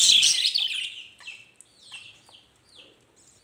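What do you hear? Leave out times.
Irregular rustling and scratching as a paint-coated leaf is pressed and rubbed onto paper and the sheet is handled, in short uneven bursts.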